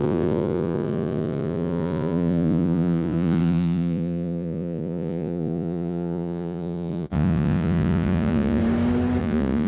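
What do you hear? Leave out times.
Motorcycle engines accelerating through a bend, their pitch rising and falling with throttle and gear changes, in several short passes that cut abruptly from one to the next.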